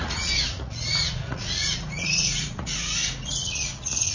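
A rodent caught by a cat squealing in distress: short high-pitched squeaks repeated about twice a second.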